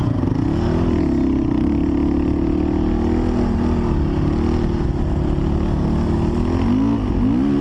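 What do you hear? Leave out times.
Off-road vehicle engine running hard while riding over sand, its pitch rising and falling with the throttle and briefly revving up sharply a couple of times.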